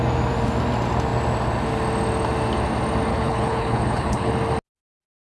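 Komatsu PC410LC-5 excavator's diesel engine running steadily, a low drone with a steady hum and a faint high whine. It cuts off suddenly about four and a half seconds in.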